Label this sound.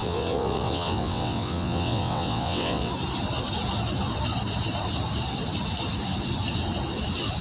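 insect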